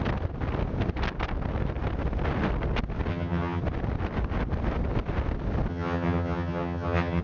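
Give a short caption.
Wind buffeting the microphone of a GoPro Hero 3+ on a scooter moving at road speed: a loud, steady rush with constant low flutter, masking the ride's other sounds.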